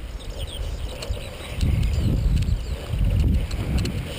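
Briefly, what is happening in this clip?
Paramotor engine running, its pitch rising and falling with the throttle.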